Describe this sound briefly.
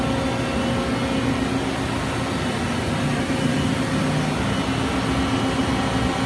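Steady hum of running industrial machinery.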